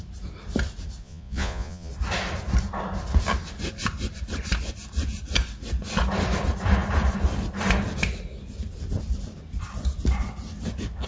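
Microfiber towel rubbed quickly back and forth by hand over a painted alloy wheel, working in cutting compound to take out small scratches and spots; a faint, rapid run of scrubbing strokes.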